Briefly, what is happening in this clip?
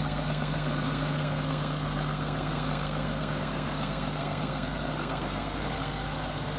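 John Deere tractor diesel engine idling steadily.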